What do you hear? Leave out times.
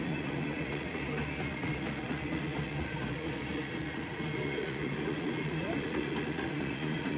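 Freight train of CSX coal cars rolling past: a steady, loud rumble and clatter of steel wheels over the rail, with a few steady ringing tones over it.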